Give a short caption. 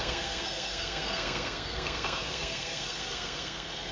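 Cordless stick vacuum cleaner running steadily on carpet: a continuous motor whine over a rushing suction noise.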